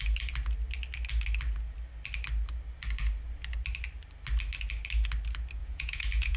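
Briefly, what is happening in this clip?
Steady fast typing on a Monokei x TGR Tomo custom mechanical keyboard with Akko POM Silver linear switches lubed with 205g0, a polycarbonate plate, TX stabilizers and DMK keycaps: a quick run of key clacks with a few short pauses. A low steady hum sits underneath.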